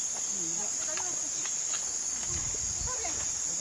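Steady, high-pitched chorus of night insects, with faint voices of people in the background.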